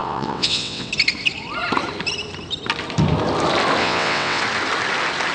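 Tennis rally on a hard court: the ball is struck sharply back and forth a few times. The point ends about two and a half seconds in, and the crowd breaks into steady applause.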